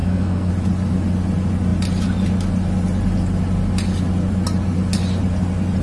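Momos deep-frying in a wok of hot oil, sizzling, with a metal spatula clinking and scraping against the wok several times. Under it runs a loud, steady low hum.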